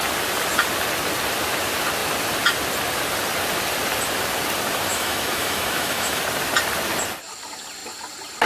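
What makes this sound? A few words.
bamboo knocking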